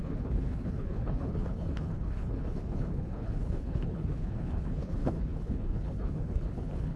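Long metro escalator running: a steady low rumble with a few faint clicks.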